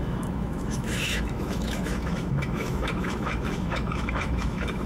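Close-miked chewing of a mouthful of garlic-chive bibimbap: many small, irregular wet mouth clicks, with a short hiss about a second in.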